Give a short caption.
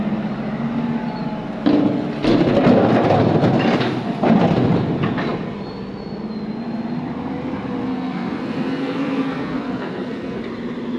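Diesel engine of a JCB JS200LC tracked excavator running steadily close by. Over it come loud bouts of clanking and scraping from the machine working rubble.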